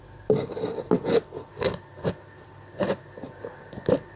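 Light, irregular knocks and clicks, about eight in four seconds, from a phone being handled as it records.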